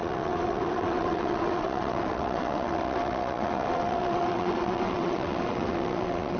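Steady drone of a river car ferry's machinery: a low hum with two held tones that fade in and out, over a rushing noise.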